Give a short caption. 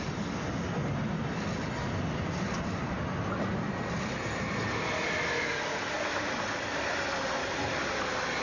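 Freight train of covered hopper wagons rolling past close by: a steady rumble of wheels on rail.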